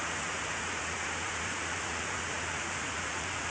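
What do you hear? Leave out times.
Heavy rain pouring down onto flooded paving, a loud steady hiss with no let-up.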